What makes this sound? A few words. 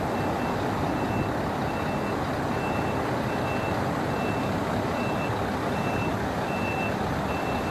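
reversing alarm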